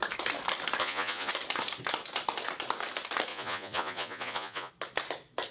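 Small audience applauding: dense hand clapping starts suddenly, then thins out to a few last scattered claps near the end.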